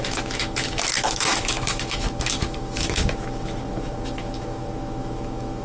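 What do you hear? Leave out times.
A Pokémon booster pack's foil wrapper crinkling and being torn open by hand.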